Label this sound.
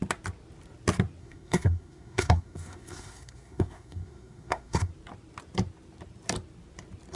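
slime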